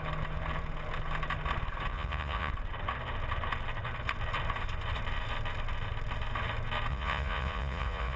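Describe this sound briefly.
Simca 1000 rally car's rear-mounted four-cylinder engine driven hard on a rally special stage.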